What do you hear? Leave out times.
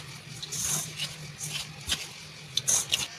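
A hand rubbing oil into maida flour in a stainless-steel bowl: faint, irregular scraping and rustling, with light clicks as the fingers scrape the metal.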